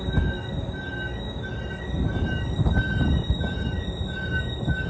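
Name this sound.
freight train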